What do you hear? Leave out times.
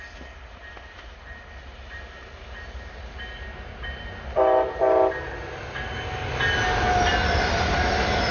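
Amtrak Empire Builder passenger train passing close by.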